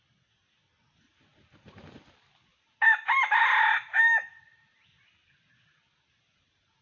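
A junglefowl-hybrid rooster crows once, a short crow in several linked parts lasting about a second and a half and ending abruptly. A faint rustle in dry leaves comes about a second before it.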